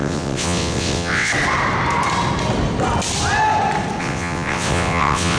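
Female kendo players shouting kiai, several long high-pitched yells each held for about a second, overlapping one another. Thuds of stamping feet and sharp knocks, typical of shinai strikes, cut through the yells.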